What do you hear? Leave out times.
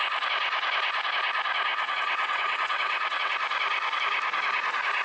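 Die-cast MTH model train led by a Norfolk & Western Class J 611 steam locomotive running on model track: a steady, dense rolling rattle with hiss.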